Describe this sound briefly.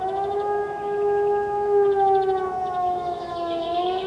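Hörmann pneumatic high-power siren heard from about 3 km away, sounding the German 'warning of the population' signal.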